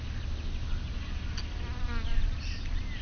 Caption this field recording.
taking a break during a bike trip on a field road leading to the back of the municipal landfill. very mellow, hot afternoon. rural area ambience. having a snack do some sounds of chewing can be heard. three bikers swooshing by.